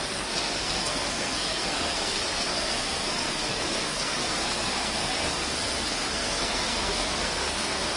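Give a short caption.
Heavy rain pouring steadily onto a paved street, an even hiss with no let-up.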